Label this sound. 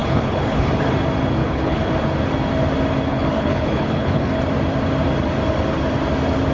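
boring mill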